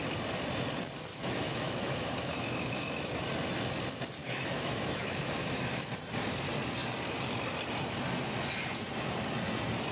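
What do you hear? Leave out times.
Row of small belt-driven bench lathes running steadily as brass plug pins are turned, with metal-on-metal scraping and brief high squeals now and then.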